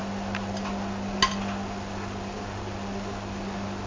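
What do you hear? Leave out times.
Front-loading washing machine running with a steady low hum, with a few light irregular ticks and taps over it.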